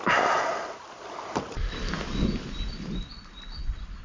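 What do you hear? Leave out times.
Water splashing in irregular bursts as a hooked chub thrashes at the surface and is brought to the net beside an inflatable packraft.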